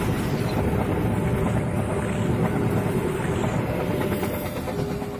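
Passenger train coaches rumbling and clattering past on the rails, the noise easing as the last coaches go by. A steady tone comes in near the end.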